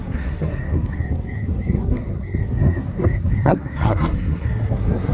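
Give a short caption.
Wind rushing over an action camera's microphone on a selfie stick, held in the open air of a paraglider in flight; a loud, steady low rumble that gusts up and down with occasional sharper buffets.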